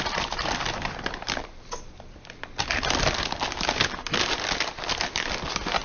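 Plastic zip-top bag crinkling and rustling in irregular crackles as gloved hands handle it to pour dry breading mix into a bowl.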